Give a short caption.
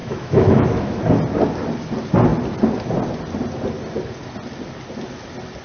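Thunder over steady rain.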